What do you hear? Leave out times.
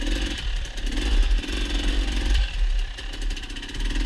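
Dirt bike engine running and revving up and down, with clatter from the bike.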